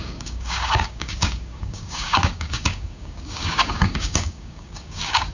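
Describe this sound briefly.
Foil Pokémon booster pack being torn open and its cards handled and flicked through: quiet, irregular rustles, crinkles and small clicks.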